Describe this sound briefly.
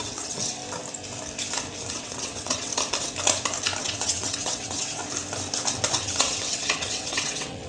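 Wire balloon whisk beating besan (gram flour) dhokla batter in a stainless steel bowl.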